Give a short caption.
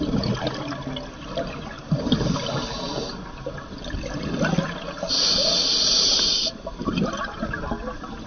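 Scuba diver breathing through a regulator underwater.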